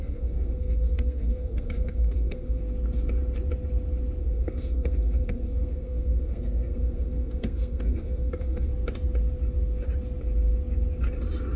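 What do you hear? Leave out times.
Stylus tip tapping and writing on a tablet screen: light, irregular clicks over a steady low room hum.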